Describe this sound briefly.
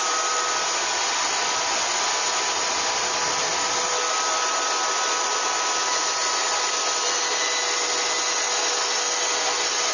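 Corded electric drill running steadily with a small grinding stone in its chuck, the stone rubbing along the steel edge of a kitchen cleaver to sharpen it. A steady motor whine under a continuous grinding hiss.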